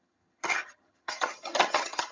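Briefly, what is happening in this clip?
Cardboard product packaging being handled.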